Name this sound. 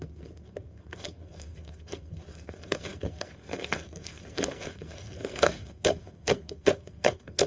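slime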